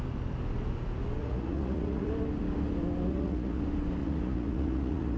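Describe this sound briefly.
CFMoto 450SR's parallel-twin engine running at steady cruising revs under road and wind noise, heard from the saddle.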